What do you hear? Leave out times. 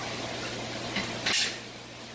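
Metal caulking gun laying a bead of black aquarium silicone.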